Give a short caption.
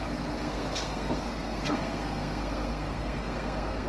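Semi truck's diesel engine running steadily, heard from inside the cab.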